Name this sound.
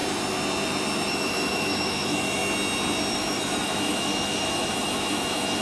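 washing machine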